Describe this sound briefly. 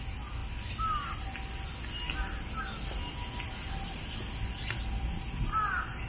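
A steady high-pitched drone of cicadas singing in the trees, the summer insect chorus, with short bird calls scattered through it.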